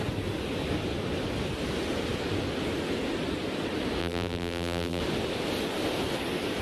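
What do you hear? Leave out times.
Sea surf breaking on a sandy beach: a loud, steady rush of waves with no single break standing out.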